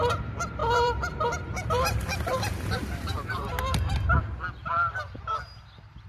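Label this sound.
goose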